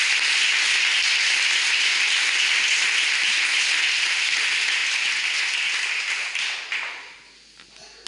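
Audience applauding steadily, the clapping dying away about seven seconds in, with a few faint clicks near the end.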